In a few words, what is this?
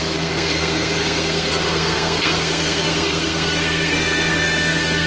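machinery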